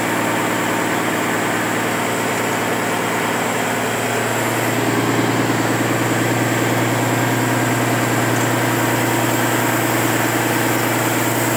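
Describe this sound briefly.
Engine of a large vehicle running steadily as it creeps along in first gear, heard from inside the cab, with its note shifting a few times.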